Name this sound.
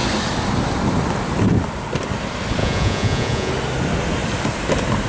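crossing bell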